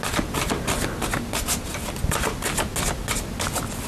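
A deck of tarot cards being shuffled by hand: a quiet, irregular run of card flicks and taps.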